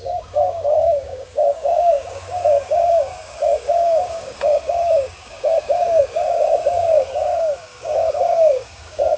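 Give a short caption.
Spotted doves of the Malaysian strain cooing, a steady run of short, repeated coos without a break.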